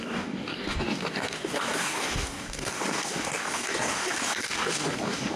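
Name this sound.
water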